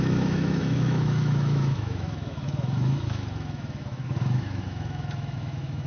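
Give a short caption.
Motorcycle engine of a tricycle heard from its sidecar, rising in pitch under acceleration.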